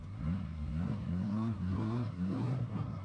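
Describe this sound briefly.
Ferrari 328 GTB's V8 engine driven hard, its pitch rising and falling again and again as it revs up and drops back through the gears.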